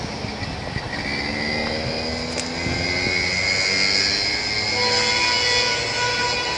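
Aircraft flying overhead, a steady engine noise that grows gradually louder, with slowly rising tones.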